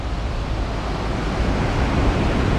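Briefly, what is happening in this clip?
Ocean surf washing onto a sand beach.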